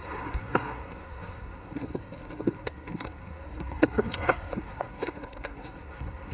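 Irregular light clicks and knocks of metal parts and hand tools while a bonnet latch is bolted into place by hand.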